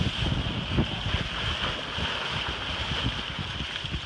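Water rushing and splashing along a sailboat's hull as it sails fast downwind, with wind buffeting the microphone in irregular low rumbles.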